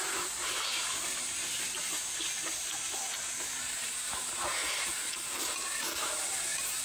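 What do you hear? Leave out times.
A person slurping rice noodles and chewing.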